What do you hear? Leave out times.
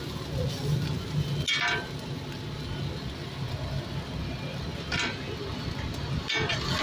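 A slotted metal spatula clinking and scraping on a flat steel griddle as a bun burger is pressed and turned, in a run of sharp taps and scrapes.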